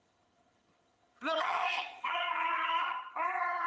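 A woman's high-pitched, wordless "mmm" sounds of delight, made with her mouth full while chewing. There are three drawn-out sounds, beginning about one and a half seconds in after a quiet start.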